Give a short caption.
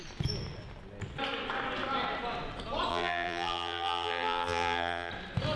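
Indoor futsal game in a large sports hall: players' shouts and calls mixed with the thuds of the ball being kicked and bouncing on the hard court floor.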